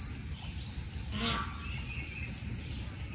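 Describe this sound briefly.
A steady high-pitched insect drone.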